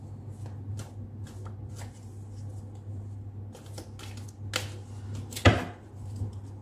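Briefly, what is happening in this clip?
Hand-shuffling a deck of round tarot cards: a continuous run of soft rustles and light card snaps.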